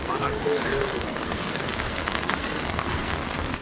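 Steady rain falling, an even hiss, with a faint voice about half a second in. The sound cuts off suddenly just before the end.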